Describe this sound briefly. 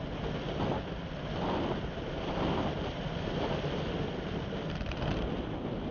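Wind rushing over the onboard camera microphone of a radio-controlled model aircraft in flight, surging and easing as it flies.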